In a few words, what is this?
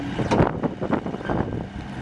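excavator engine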